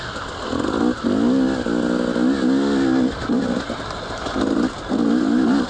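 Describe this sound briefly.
Off-road motorcycle engine revving in repeated bursts, its pitch rising and falling with the throttle.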